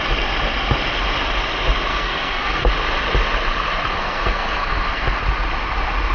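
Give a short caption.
Creek water rushing steadily, with wind buffeting the microphone and a few light clicks.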